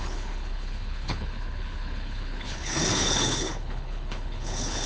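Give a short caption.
A sailing yacht's cockpit sheet winch whining in two runs.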